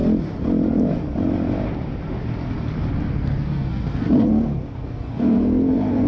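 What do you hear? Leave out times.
Yamaha YZ250F dirt bike's single-cylinder four-stroke engine being ridden hard, its note rising and falling constantly with the throttle, with a few brief drops when the rider backs off.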